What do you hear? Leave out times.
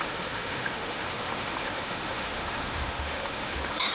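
Chicken pieces and onions frying in oil in a pan: a steady sizzle.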